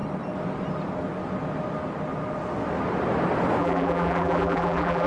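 A rushing, airy noise with faint held tones underneath, swelling steadily louder through the second half like a building whoosh.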